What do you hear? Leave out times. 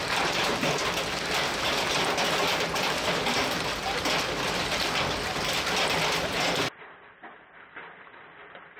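Hail and heavy rain pounding down on the gas-station canopy and cars: a loud, dense roar packed with sharp hits.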